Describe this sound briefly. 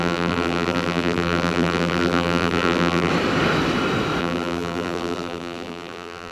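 Two Ludmilla-class diesel locomotives, a BR 232 and a BR 132, pass with a long train of tank wagons.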